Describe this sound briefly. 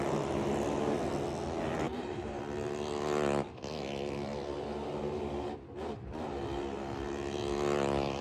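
Motorcycle engines revving as stunt riders circle the wooden wall of a Well of Death pit, the pitch rising and falling as they go round.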